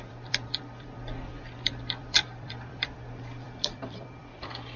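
Small plastic wire-harness connectors and their wires in a cassette deck being handled and pushed onto circuit-board pin headers: a few light, irregular clicks over a steady low hum.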